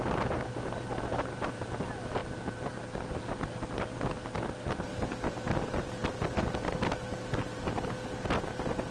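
Motorboat running at speed under tow load, its engine a steady drone with a constant whine, under wind buffeting the microphone and the rush of water in the wake.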